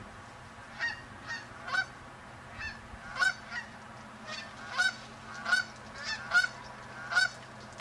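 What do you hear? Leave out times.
A flock of Canada geese on open water honking.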